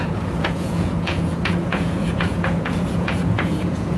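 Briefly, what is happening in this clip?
Chalk writing on a chalkboard.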